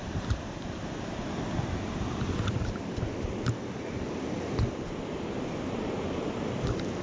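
Whitewater river rapids rushing steadily, with a few faint knocks.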